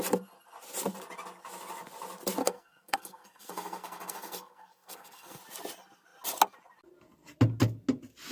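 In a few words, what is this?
utility knife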